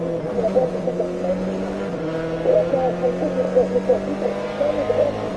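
Citroën Xsara WRC's turbocharged 2.0-litre four-cylinder engine under full throttle, pulling hard in fourth gear at about 5,400–5,500 rpm, heard from inside the cabin. The engine note changes abruptly near the end.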